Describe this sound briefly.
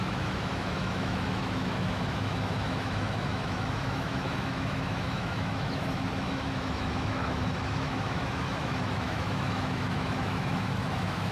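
John Deere 7350 self-propelled forage harvester chopping grass silage: its engine and cutterhead give a steady drone over an even rushing noise, mixed with the John Deere tractor pulling the trailer alongside.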